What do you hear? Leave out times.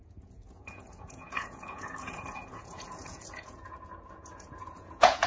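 Dozens of glass marbles rolling down a wavy wooden HABA marble-run track, clicking against each other and clattering on the wood in a dense, irregular rattle.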